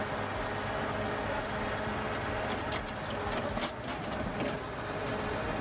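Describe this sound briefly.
Engine of a truck-mounted grapple loader running steadily under hydraulic load as it works its grapple over a boulder pile.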